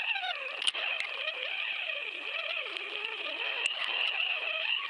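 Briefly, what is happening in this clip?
Underwater sound picked up by a GoFish Cam fishing camera on the line.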